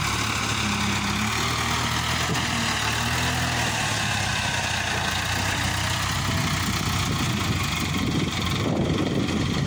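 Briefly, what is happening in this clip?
JCB backhoe loader's diesel engine running, its engine note rising and falling a few times as the machine works.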